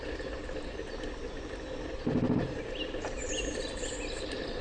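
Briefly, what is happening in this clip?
Creamy sauce simmering and sizzling in a nonstick frying pan as it is poured in from a bowl and stirred with a silicone spatula, with scattered sharp clinks of a spoon and bowl against the pan.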